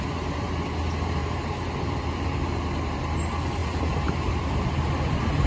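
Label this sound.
garbage truck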